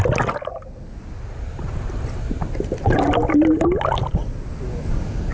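Splashing as a GoPro in a waterproof case plunges into river water, then muffled underwater gurgling and bubbling, with a louder burst of bubbling about two and a half seconds in.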